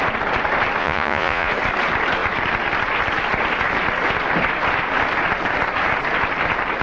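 Television studio audience applauding steadily.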